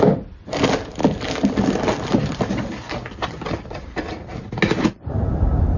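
Plastic film of a soft tissue pack crinkling and a paper tissue-box cover being handled, with rustles and light taps, loudest just after the start. About five seconds in this stops abruptly and a steady low background rumble takes over.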